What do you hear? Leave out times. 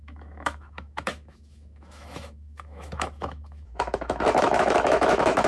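Hard plastic toy lunch box handled on a tabletop: a run of light plastic clicks and taps as a toy figure is packed in and the lid closed.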